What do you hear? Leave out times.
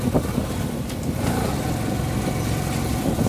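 Motorcycle engine running as the bike pulls away and rides along.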